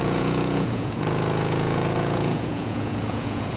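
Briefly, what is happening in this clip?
Harley-Davidson Sportster Seventy-Two's 1200 cc air-cooled V-twin accelerating hard.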